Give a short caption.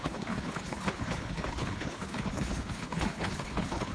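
Durango & Silverton narrow-gauge train rolling slowly past.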